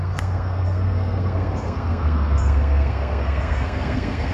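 Crickets trilling steadily over a low, steady hum.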